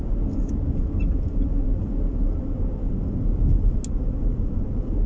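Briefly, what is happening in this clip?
Car driving along a road, heard from inside the cabin: a steady low rumble of tyres and engine.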